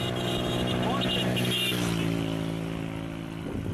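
An engine running steadily nearby, its pitch stepping down slightly about halfway through.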